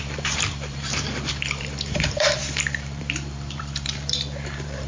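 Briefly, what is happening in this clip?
Close-up chewing and wet mouth smacks of a person eating spicy vegetable khichri, with occasional crunches, over a steady low hum.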